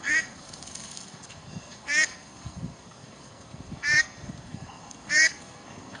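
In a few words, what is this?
duck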